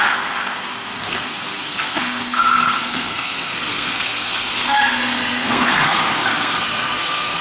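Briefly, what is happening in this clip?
An AAC block plant's steel-pallet dispenser working: a steady machinery hiss.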